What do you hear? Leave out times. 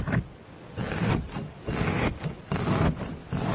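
Dark, sticky slime squeezed and squished by hand, giving many short wet clicks and pops.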